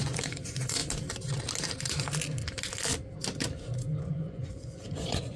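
Foil wrapper of a Pokémon card booster pack crinkling and tearing as it is cut and pulled open, with irregular sharp crackles.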